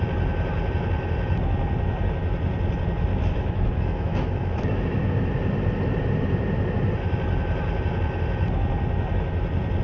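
Heavy eight-wheeled military truck's diesel engine and drivetrain running with a steady, dense rumble. It cuts off suddenly near the end.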